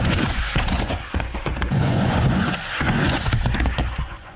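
Skateboard on a wooden mini ramp: wheels rolling and the board clattering down on the ramp as the rider falls, with several sharp clacks over a low rumble.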